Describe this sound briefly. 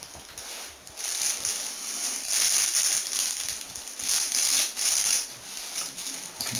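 Close-up chewing and mouth noises of someone eating a polvorón, a dry, crumbly shortbread.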